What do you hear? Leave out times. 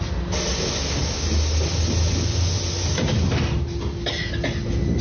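Pneumatic doors of a VMZ-5298.01 trolleybus closing.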